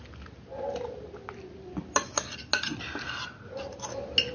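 Metal spoon and fork clinking and scraping against a glass plate while scooping noodles, with a quick run of sharp clinks in the second half and one more near the end.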